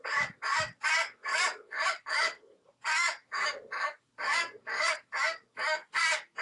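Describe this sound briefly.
Jackdaw distress calls.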